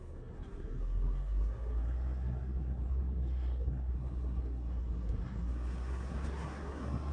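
Isuzu V-Cross pickup's diesel engine running with road noise as it drives over a rough off-road track: a steady low drone that grows louder about half a second in.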